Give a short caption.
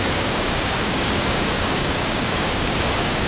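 Loud, steady hiss of static noise filling the whole sound track, even from lowest to highest pitch, with no game sounds coming through it.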